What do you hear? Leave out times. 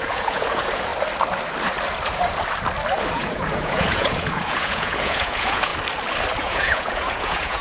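Beach ambience: surf washing on a sandy shore, steady and unbroken, with wind gusting on the microphone and a faint murmur of distant voices.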